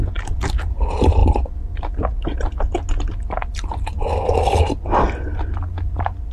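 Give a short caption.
Close-miked eating of a soft filled bun: biting and chewing, with many wet mouth clicks and smacks in an irregular stream. A steady low hum runs underneath.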